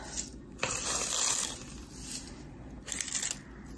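Crinkle-cut paper shred packing filler rustling and crunching as hands dig through it in a box. It is busiest in the first second and a half, with a few sharp crackles later on.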